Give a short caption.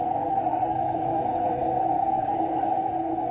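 Dubai Metro train running at speed through a tunnel, heard from inside the car.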